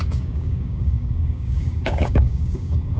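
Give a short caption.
Nitrile-gloved hands handling white leather sneakers: soft rustling and a few light clicks.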